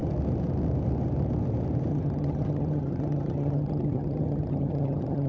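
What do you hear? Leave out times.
A heavy truck's Cummins diesel engine running steadily, heard from inside the cab as the truck drives at low speed.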